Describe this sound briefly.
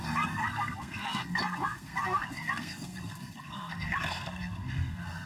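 Animal calls.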